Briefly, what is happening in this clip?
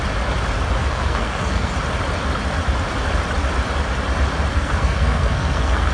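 Creek running steadily, a faint, even rush of flowing water.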